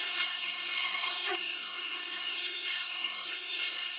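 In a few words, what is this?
rotary tool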